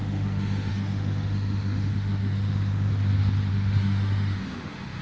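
Electric drive of a level-crossing barrier humming steadily as the barrier arms finish rising, then cutting off abruptly about four-fifths of the way through as the arms reach the upright position.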